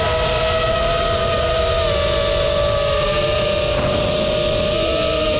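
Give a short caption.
Quadcopter drone's electric motors and propellers whining in flight, over a low rush of wind.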